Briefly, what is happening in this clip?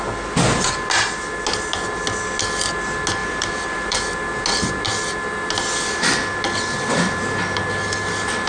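Small clicks, taps and scrapes of ground coffee being tipped into a plastic sample tray and levelled with a metal scraper, with the tray handled and knocked on the bench.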